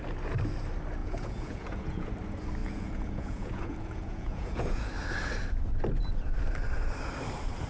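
Wind-driven waves slapping against a fishing boat's hull, with wind on the microphone. A steady hum runs through the first half, and there are a sharp click near the start and a few knocks later on.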